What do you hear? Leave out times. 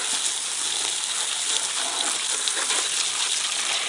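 Water from a garden hose spraying and splashing onto harvested vegetables in a plastic basket and a metal wheelbarrow.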